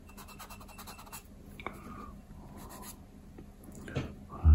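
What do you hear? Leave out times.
Light, scratchy drawing strokes on paper, coming in short runs of quick strokes.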